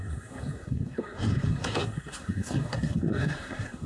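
Water slapping and splashing irregularly against the hull of a small fishing boat at sea, with a few sharp knocks.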